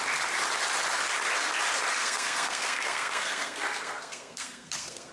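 Audience applauding, dying away about three and a half seconds in, with a few scattered claps after.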